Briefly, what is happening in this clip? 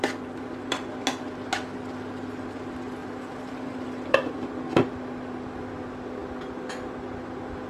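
A utensil stirring and knocking against a nonstick pan.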